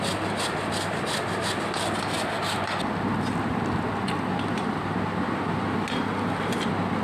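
Raw green banana rubbed hard on a stainless steel flat grater: quick rasping strokes, about three a second, that stop about three seconds in, followed by a couple of light clicks.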